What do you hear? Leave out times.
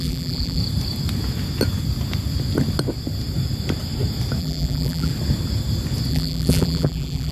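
Insects trilling steadily in a high, unbroken chorus over a low rush that fits the nearby river. A few short, sharp clicks and rustles from hands working through wet leaf litter.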